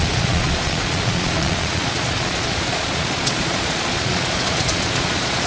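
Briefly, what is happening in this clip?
Steady rain falling during a thunderstorm.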